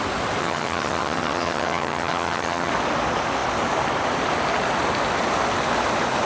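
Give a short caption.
Lake water fountains and aerator jets splashing: a steady, even rush of falling water.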